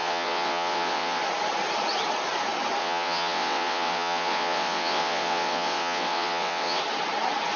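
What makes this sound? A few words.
insect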